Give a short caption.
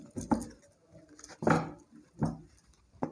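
A deck of tarot cards shuffled by hand.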